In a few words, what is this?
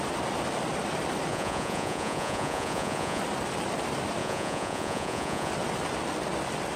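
noise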